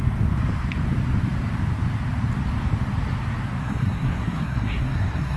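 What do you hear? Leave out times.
Steady low outdoor rumble with a few faint, distant clicks.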